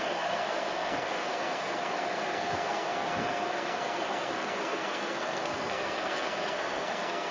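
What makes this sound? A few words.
engine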